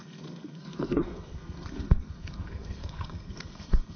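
Water sloshing and pouring as a collapsible bucket is worked in a shallow muddy channel, with three dull knocks, about one, two and four seconds in.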